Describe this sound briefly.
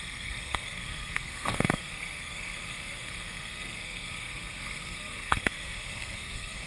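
Fire hose nozzle flowing a steady stream of water: a continuous rushing hiss.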